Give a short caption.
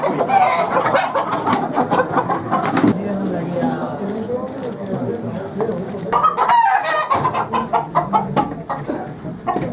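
Gamecocks clucking and crowing.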